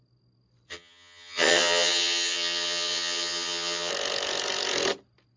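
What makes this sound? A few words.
cordless drill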